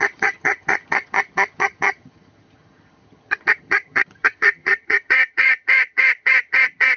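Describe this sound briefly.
Goose call blown by a hunter.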